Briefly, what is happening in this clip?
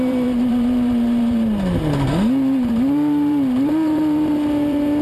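Kawasaki ZX-6R inline-four engine pulling at high revs, its pitch climbing slowly with small breaks as the throttle is eased and reapplied.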